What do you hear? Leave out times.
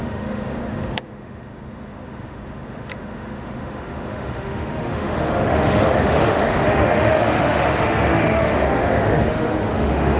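Jet engine roar of a Boeing 747-8 freighter's GEnx engines on final approach, a steady rushing noise that swells and fades.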